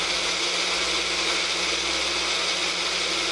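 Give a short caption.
Small personal blender motor running steadily at high speed, blending strawberries, milk and sugar into a shake.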